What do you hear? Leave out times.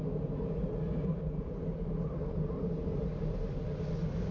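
Steady wind and road rumble picked up by a camera on a moving bicycle.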